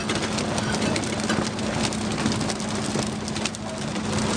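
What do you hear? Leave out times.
A heap of freshly landed dolphinfish and tuna flapping and slapping on a wet boat deck and against each other: a dense, continuous patter of wet slaps.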